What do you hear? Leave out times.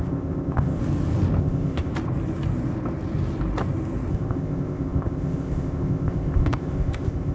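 Road and engine noise inside a moving car's cabin.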